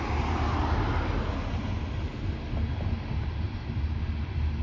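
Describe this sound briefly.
Steady low rumble of a coal train's hopper cars rolling past.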